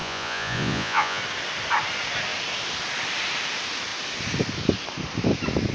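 Footsteps on a dirt trail, a run of dull thuds in the second half, over a steady outdoor hiss. Several short high calls from an animal come in the first half.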